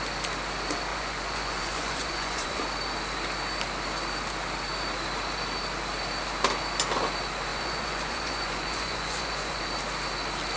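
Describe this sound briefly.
Steady high-pitched chirring of autumn insects.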